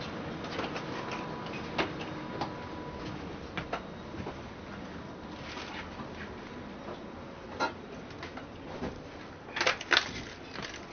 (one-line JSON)
{"title": "Weimar, Weimar, Germany - Weimar train station ambience with skater", "date": "2020-07-22 16:45:00", "description": "smooth sound of train approaching, emerging and evolving skate textures, voice and spatial transition.\nRecording gear: Zoom F4 Field Recorder, LOM MikroUsi Pro.", "latitude": "50.99", "longitude": "11.33", "altitude": "239", "timezone": "Europe/Berlin"}